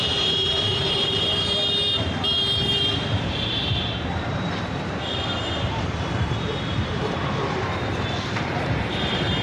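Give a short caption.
Busy city street traffic with engines running and repeated vehicle horn honks: several short toots.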